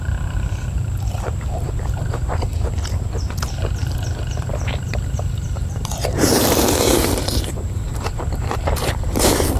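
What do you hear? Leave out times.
Close-up eating of egg noodles and pork.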